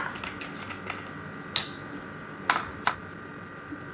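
Plastic vinegar bottle being handled as its cap is twisted off and it is tipped to pour: a scattering of light plastic clicks and knocks, the sharpest about two, two and three-quarter, and three seconds in.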